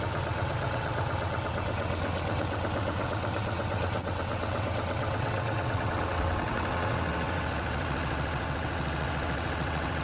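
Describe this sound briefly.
UTB 445 DTC tractor's diesel engine running steadily at idle, heard from inside its cab.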